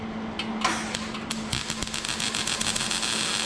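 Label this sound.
MIG welder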